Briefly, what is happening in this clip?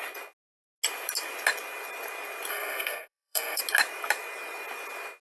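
Computer mouse clicking.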